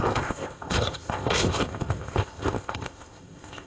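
A quick, irregular run of clicks, knocks and rattles from gear being handled at the back of a pickup truck as its tonneau cover is lifted, sped up in fast-forwarded footage.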